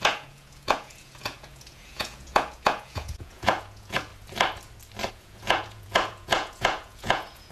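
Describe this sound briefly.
Knife chopping on a wooden cutting board.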